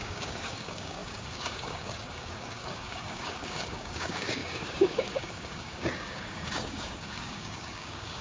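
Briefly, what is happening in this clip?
Garden hose water spraying and splashing onto grass and dirt as a steady hiss, with scattered splashes and clicks. Shortly before it stops, a quick run of short pitched calls sounds over it, louder than the water.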